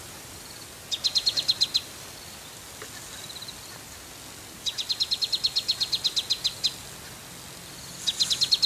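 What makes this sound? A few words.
insect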